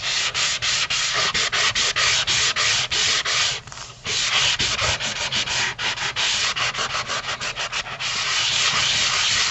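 Coarse side of a nail-file buffer block sanding a shiny plastic folder cover in quick back-and-forth strokes, several a second, with a short pause about three and a half seconds in; the glossy surface is being scuffed dull so glue will stick.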